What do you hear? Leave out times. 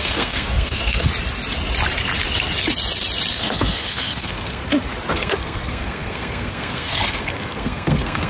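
Water trickling and dripping off freshly washed meju blocks on a slab of slate onto a plastic crate, with small scattered drips.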